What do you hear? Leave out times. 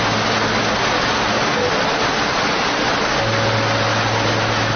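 Heavy rain falling steadily on leaves, an even hiss.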